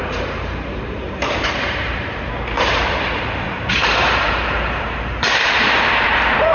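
Hockey puck and sticks in an ice arena: four sharp cracks of shots and passes, each echoing off the rink. A steady tone starts near the end.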